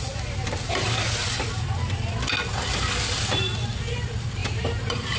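A metal spoon stirring and scraping basmati rice and green peas in an aluminium pressure cooker, with scattered clinks against the pot over a faint sizzle as the rice fries in oil and spices.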